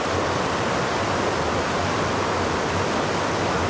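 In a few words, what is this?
river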